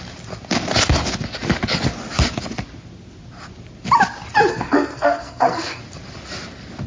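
A pug making several short, high-pitched whining cries in quick succession, about three and a half seconds in. Before them comes a run of sharp knocks and scuffs.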